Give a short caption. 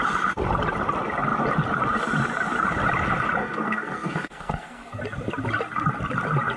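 Scuba diver breathing through a regulator underwater.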